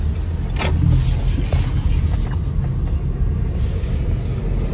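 Car cabin noise while driving: a steady low rumble of engine and road heard from inside the car, with a single sharp click about a second in.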